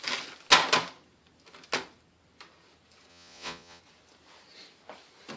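Sharp knocks and clicks of things being handled in a kitchen, the loudest about half a second in, with softer ones scattered after it.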